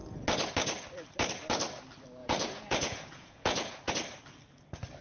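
Pistol fired in eight shots, two quick shots at a time, four pairs about a second apart: double taps on each target of a practical-shooting stage.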